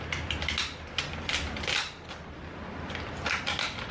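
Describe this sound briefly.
Hard shells of cooked scorpion lobsters cracking and being snipped open: about ten sharp cracks and clicks at irregular intervals.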